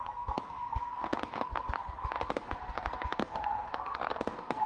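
Starmine fireworks display: a rapid, irregular run of sharp aerial shell bangs, several a second, overlapping one another.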